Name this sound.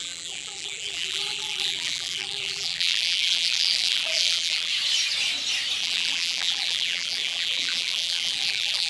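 birds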